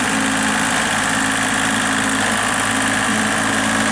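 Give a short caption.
Small Kubota diesel tractor engine running steadily under load as it pulls a harrow.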